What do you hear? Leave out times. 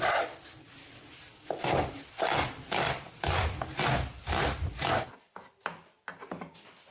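Knife chopping vegetables on a cutting board.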